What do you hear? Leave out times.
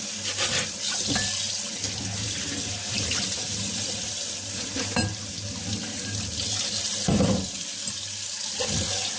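Kitchen tap running into a stainless-steel sink, the water splashing over a cut-crystal bowl as it is rinsed.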